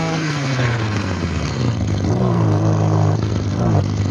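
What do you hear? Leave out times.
A 23cc two-stroke brush cutter engine running and being throttled.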